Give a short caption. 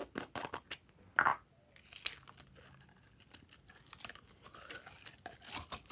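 Hands stretching and squeezing glossy slime, giving sticky crackles, pops and tearing sounds in irregular bursts. There are also a few sharp clicks from plastic toy containers being opened and handled.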